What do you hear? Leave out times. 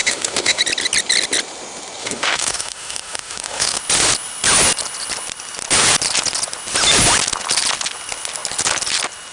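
Kobalt 24V brushless cordless drill run in several short bursts, drilling through thin aluminium sheet, with many clicks and knocks of handling in between.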